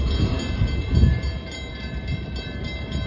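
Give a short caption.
Metra diesel-hauled commuter train pulling into the station: a steady low locomotive rumble and bilevel cars rolling along the platform as it slows.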